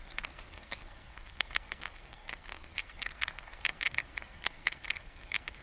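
Grey squirrel eating food close to the microphone: rapid, irregular crisp crunching clicks, sparse at first and coming thicker from about one and a half seconds in.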